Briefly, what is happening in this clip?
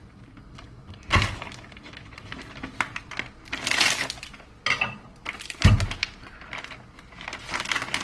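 Round slices of meat sizzling and crackling in a frying pan.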